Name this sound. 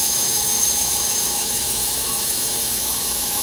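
belt grinder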